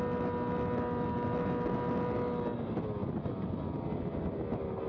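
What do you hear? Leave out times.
Yamaha 20 hp outboard motor running flat out at a steady high pitch over a rush of water and wind.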